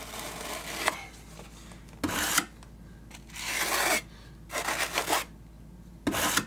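Steel margin trowel scraping and smoothing thinset mortar across a waterproofing membrane on a shower floor, squeezing mortar out from behind it. It goes in about five separate scraping strokes.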